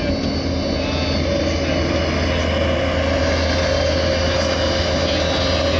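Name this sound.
engine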